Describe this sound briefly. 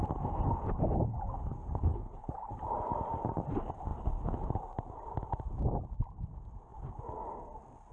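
Water heard from a submerged camera while snorkelling.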